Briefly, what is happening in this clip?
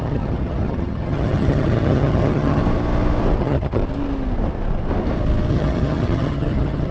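KTM Duke's single-cylinder engine under way, its revs climbing and falling back again and again as the bike accelerates and changes gear, over a steady rush of riding noise.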